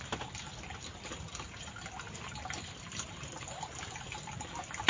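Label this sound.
rifle bolt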